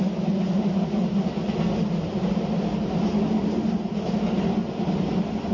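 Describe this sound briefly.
Shin-Keisei 8800 series electric train heard from inside the car while running.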